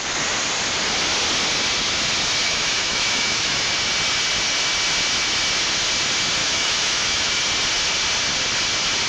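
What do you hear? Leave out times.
Kingtech K80E kerosene-fuelled model jet turbine running: a steady rushing hiss with a high whine.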